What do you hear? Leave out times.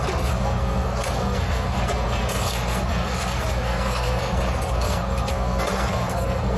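Steady low mechanical hum with scattered short clicks and clatters.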